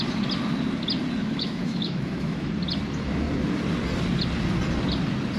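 Steady low mechanical rumble, with a small bird giving short high chirps, about ten of them at irregular intervals.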